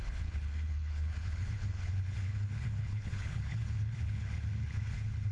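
Steady low wind rumble on the microphone mixed with the rush of water and spray along the hull of a ngalawa, a wooden outrigger sailing canoe, running under sail.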